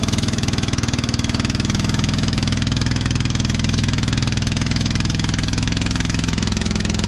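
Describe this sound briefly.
Engine of a motorized outrigger boat running steadily while towing a banana boat, over the rush of water and wind.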